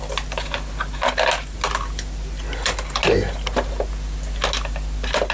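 Hands rummaging across a cluttered workbench, small tools and objects clicking and knocking irregularly as they are picked up and moved, with a faint steady low hum underneath.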